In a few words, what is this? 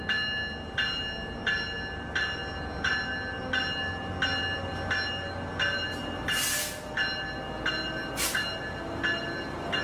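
locomotive bell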